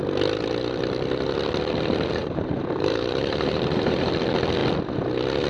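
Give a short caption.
Zlin Z-326 Trener Master's Walter Minor six-cylinder inline engine and propeller running at low power while the aircraft taxis on grass.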